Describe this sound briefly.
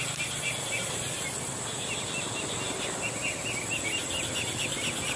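Rural outdoor ambience.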